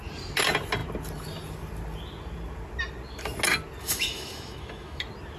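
Two sharp metallic clinks about three seconds apart, the first followed closely by a smaller one: a spark plug socket and its bar knocking against a two-stroke mower engine as the spark plug is screwed back in.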